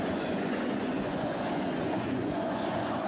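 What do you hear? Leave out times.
Autorack freight cars rolling past at close range: a steady, loud rolling rumble of steel wheels on rail, with no breaks in it.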